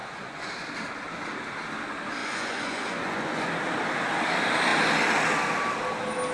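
Road traffic passing: a heavy truck with a long trailer rolls by, and the engine and tyre noise of the passing vehicles swells to a peak about four and a half seconds in, then eases off.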